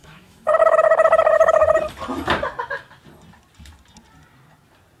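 A loud, drawn-out cry held at a level pitch for about a second and a half, starting just under a second in, followed by a couple of shorter, fainter calls.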